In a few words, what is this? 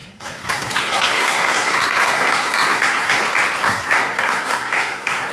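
audience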